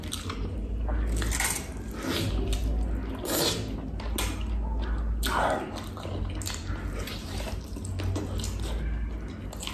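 Close chewing and biting of roast beggar's chicken, with irregular wet mouth clicks and smacks as the meat is torn and eaten.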